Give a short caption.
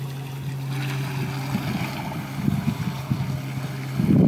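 A radio-controlled model runabout's motor running with a steady hum that fades as the boat moves away across the water.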